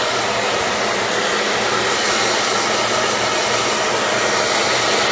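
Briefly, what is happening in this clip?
Handheld hair dryer running steadily, blowing on a freshly bathed puppy's wet fur.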